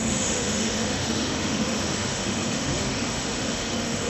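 Steady machinery hum with a constant hiss, unchanging throughout: the background noise of an industrial welding hall.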